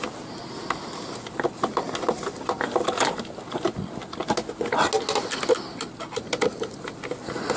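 Irregular light clicks and scrapes of a small screwdriver and fingers working against the plastic battery compartment of a transistor radio, undoing a screw set deep inside the case.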